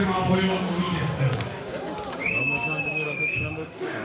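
Men's voices talking close by. About halfway through, a high steady whistling tone cuts through for about a second and a half.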